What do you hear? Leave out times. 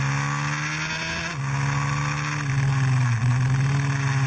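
Honda CRF450X's single-cylinder four-stroke engine under hard riding.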